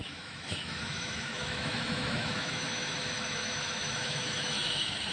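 Electric angle grinder running steadily, its disc grinding into a steel bracket plate, with a continuous high whine over a hiss of metal being ground.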